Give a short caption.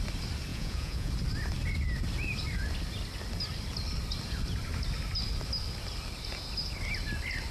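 Several small birds chirping and calling.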